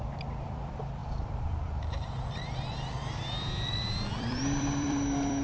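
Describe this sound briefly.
Electric motor and propeller of a Parkzone Focke-Wulf Fw 190A model plane spooling up for takeoff.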